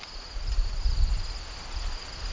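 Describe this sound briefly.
Steady chorus of field insects trilling high and continuously. Two louder spells of rumble and rustle, likely wind gusting on the microphone and through the crops, break in.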